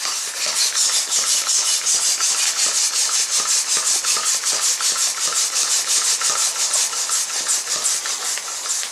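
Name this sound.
balloon pump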